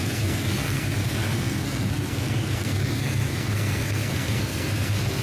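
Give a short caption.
Steady low machinery drone that does not change, with an even hiss over it.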